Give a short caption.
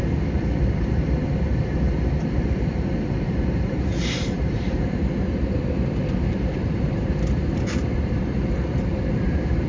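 Cabin noise of an airliner taxiing after landing: a steady low rumble from the engines and the rolling wheels, with a faint steady hum.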